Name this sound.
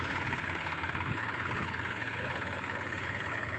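tractor engine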